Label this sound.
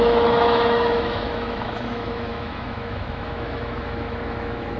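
engine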